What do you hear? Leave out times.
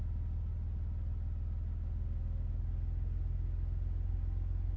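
BMW E46 exhaust heard at the tailpipes.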